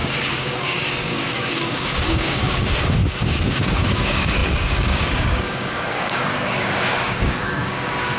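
Motor vehicle engine running steadily, with wind buffeting the microphone in gusts that are strongest in the middle.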